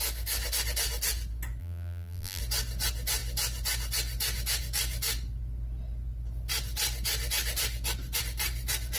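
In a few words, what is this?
zester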